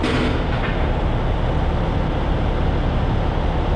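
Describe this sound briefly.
Heavy machinery running steadily with a low rumble, typical of a diesel tanker truck and its pump working while loading oily water.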